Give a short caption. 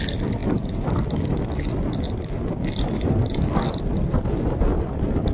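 A bicycle ridden at speed through city streets: a steady rumble of road and rushing air on the microphone, broken by frequent rattles and knocks as the bike goes over bumps.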